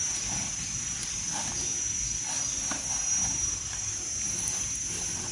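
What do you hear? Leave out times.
Steady high-pitched insect trilling.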